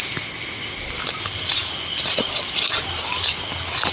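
Night insects, crickets, chirping in a steady high rapid pulse, with a few sharp snaps and crackles close by, the loudest about three and four seconds in.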